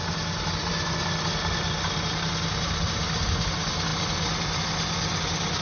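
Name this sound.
truck engine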